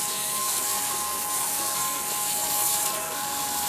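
Automatic UV tube screen printing machine running: a steady mechanical noise with a few steady high humming tones, and a brief sharper hiss about three seconds in.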